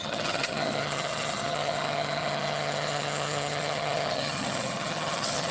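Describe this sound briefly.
Small engine on a BLOTTER water-removal machine, working as a mobile pump unit.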